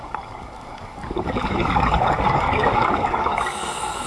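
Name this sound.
scuba regulator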